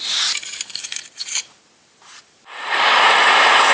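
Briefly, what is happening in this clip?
Hand work on the small steel parts of an old razor blade sharpener: irregular metallic clicks, scrapes and rubbing.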